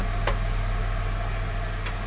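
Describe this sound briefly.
Steady low hum of plant-room machinery, with a handful of light clicks and taps as a circuit breaker is pushed and clipped into a fuse board.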